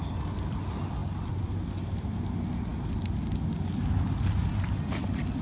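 Bonfire burning: a steady low rumble of flames with scattered sharp crackles and pops, several close together in the second half.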